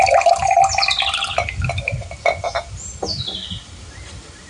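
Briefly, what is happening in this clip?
Water with ground azurite pigment poured from a small glass jar into a tall glass jar.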